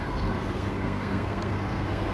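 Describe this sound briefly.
Street traffic: car engines running along the road, a steady low hum over road noise.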